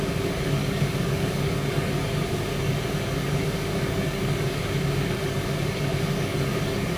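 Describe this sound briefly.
Tower air fryer oven running, its fan giving a steady, even hum with a low drone underneath.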